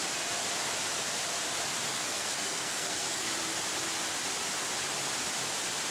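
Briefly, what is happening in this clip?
The Rain Vortex indoor waterfall pouring down into its bowl: a steady, unbroken rush of falling water.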